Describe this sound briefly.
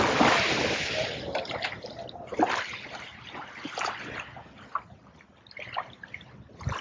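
Small waves washing up and drawing back over a pebble beach, swelling and fading in a few uneven surges.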